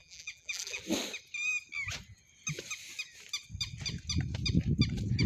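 A herd of Beetal goats moving along a dirt track, with many short, high, squeaky chirps repeating throughout. From about four seconds in, a loud low rumble on the microphone takes over.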